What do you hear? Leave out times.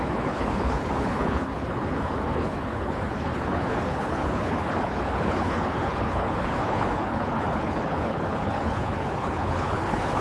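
Steady airport apron noise.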